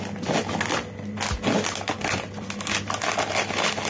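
Plastic packet of Mr. Chish cheese-ball snacks crinkling as it is picked up and handled, then torn open near the end.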